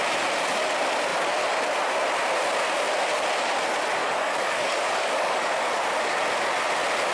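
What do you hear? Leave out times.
Express train coaches passing close by at speed over a rail bridge: a steady loud rush and rattle of wheels on rail.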